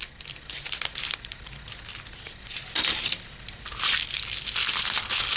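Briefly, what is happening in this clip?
Paper mail packaging being handled and opened by hand: irregular crinkling and tearing.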